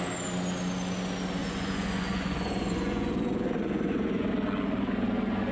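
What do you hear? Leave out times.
NH90 military helicopter in display flight: its twin turbine engines whine over the steady beat of the rotor.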